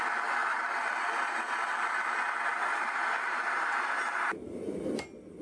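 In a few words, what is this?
forge and hammer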